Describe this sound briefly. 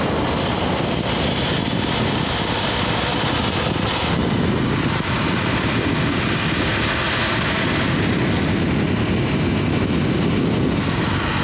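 Motorcycle engine being ridden.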